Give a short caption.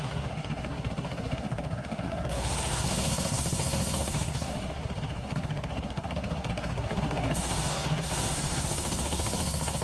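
Engine-driven circular sawmill running steadily while its large blade cuts lengthwise through a petai log.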